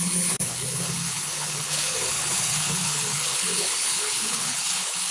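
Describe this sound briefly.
Aerosol can of Motul chain lube spraying onto a motorcycle drive chain in a long, steady hiss.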